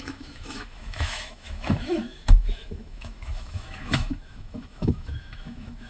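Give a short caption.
Irregular handling noise of manual work: clicks, rubbing and light knocks of tools and parts.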